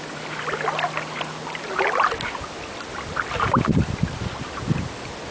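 Open water lapping and splashing in small irregular slaps over a steady hiss, with the strongest splash about three and a half seconds in.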